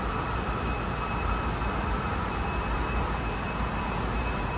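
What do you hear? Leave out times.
Interior running noise of a Honolulu Skyline driverless metro car in motion: a steady rumble from the wheels and running gear.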